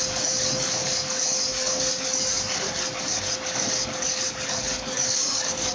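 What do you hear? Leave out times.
Rapier power loom with a lappet attachment running and weaving: a loud, rapid, continuous clatter with a constant hum beneath it.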